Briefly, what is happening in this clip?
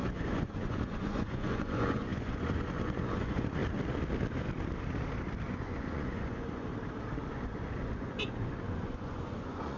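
Motorcycle engine of a Yamaha Ténéré with road and wind noise at the fork.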